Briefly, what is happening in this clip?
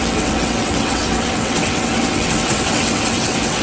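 Hand-stirring soft creamed butter, powdered sugar and egg white in a stainless steel bowl, a steady soft rubbing and scraping over a constant room hiss.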